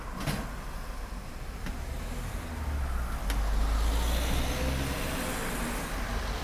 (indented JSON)
{
  "title": "Querceta LU, Italy - Building of the new bicycle lane",
  "date": "2017-03-30 09:43:00",
  "description": "Crossroad sounds and the building of the new bicycle lane connecting Querceta to Forte dei Marmi, right under my windows.\nRecorded with a Tascam DR-05",
  "latitude": "43.97",
  "longitude": "10.19",
  "altitude": "6",
  "timezone": "Europe/Rome"
}